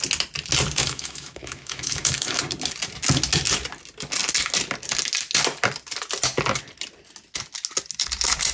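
Clear plastic film crinkling and crackling as it is peeled off a hard plastic toy case, in irregular clicks and crackles, with a quieter lull about six and a half seconds in.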